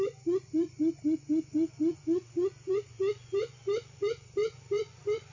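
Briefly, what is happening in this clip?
An animal calling.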